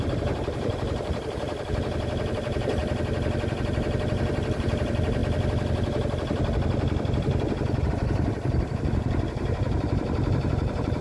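A 1978 Hughes 35 sailboat's engine running steadily as it motors the boat along, with no wind to sail. It sounds healthy and is running cool.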